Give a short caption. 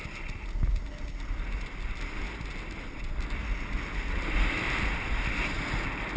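Wind buffeting a body-worn camera's microphone during a downhill run on a groomed ski slope, with the hiss and scrape of edges sliding over packed snow and many small knocks from bumps.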